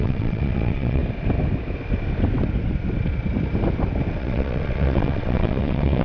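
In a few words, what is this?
wind noise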